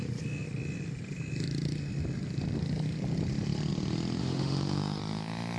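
A child's small dirt bike engine running on the throttle, its pitch climbing over the last couple of seconds as the bike comes closer.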